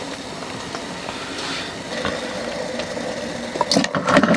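Steady rushing of a gas canister stove burning under a covered pot of water. Near the end, the metal lid is lifted off the pot and clinks against it and the chopsticks.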